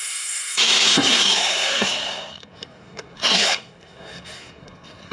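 Cordless drill boring a hole through the plastic rim of a motorcycle top case: the drill runs steadily, then its whine falls in pitch and dies away about two and a half seconds in. A short noise near the middle, then only faint small clicks.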